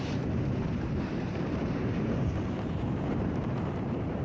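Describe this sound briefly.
Wind buffeting the microphone of a camera carried by a moving skier, a loud steady rush, with the hiss of skis sliding on snow coming and going.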